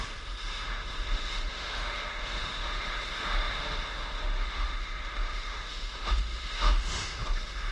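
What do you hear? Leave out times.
Wind buffeting the microphone in uneven gusts, over the hiss and splash of water streaming past a windsurf board's hull as it sails across choppy sea.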